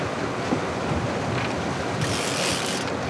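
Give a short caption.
Sea noise aboard a sport-fishing boat: water washing along the hull, with wind buffeting the microphone.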